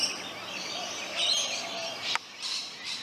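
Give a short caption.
Birdsong.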